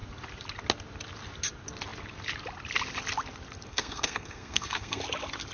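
Bare feet squelching and splashing in wet mud and shallow water, in irregular steps, with a few sharp taps; the loudest is about one and a half seconds in.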